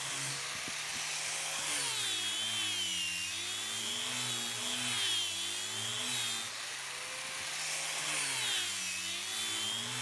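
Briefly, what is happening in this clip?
Angle grinder fitted with a sanding disc, running without a break while sanding a wooden strip.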